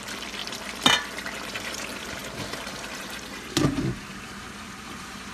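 Chicken pieces simmering in their liquid in a stainless steel pot, a steady bubbling sizzle, with a wooden spoon knocking sharply on the pot about a second in. A glass lid is set on the pot with a short clatter about three and a half seconds in, and the simmering goes on more faintly under the lid.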